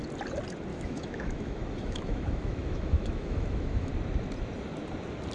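River current flowing steadily around a wading angler, an even rushing water sound. A few small splashes and clicks come through it, one right at the start as a released trout drops back into the water.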